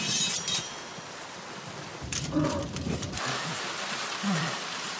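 Armoured swordsmen in a two-handed sword fight grunting and growling with effort over a steady hiss of rain. A ringing clang of steel sounds right at the start.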